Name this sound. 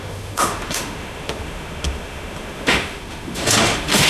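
teacups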